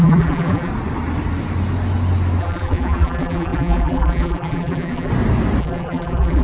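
Busy city street traffic: a steady wash of engine and road noise, with a low engine drone that is strongest over the first few seconds, then eases.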